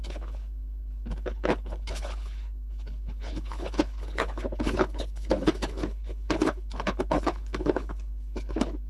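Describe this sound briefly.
Plastic bottles, tubes and spray cans of hair products handled and set down in a drawer: irregular clicks, knocks and short rustles, in quick runs with brief pauses.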